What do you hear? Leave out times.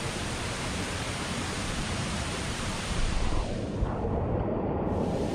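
Waterfall rushing and splashing over rock close to the microphone: a loud, steady roar of water.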